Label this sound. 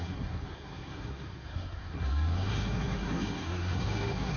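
crane engine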